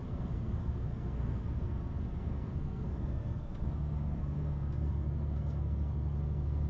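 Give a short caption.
Vehicle driving along a road: a steady low engine drone with road and tyre noise.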